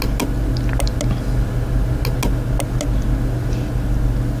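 Computer mouse buttons clicking, each click a quick press-and-release pair: four pairs spaced about a second apart and one more click near the end, over a low steady hum. The clicks are the selection of the hole edges one by one in CAD software.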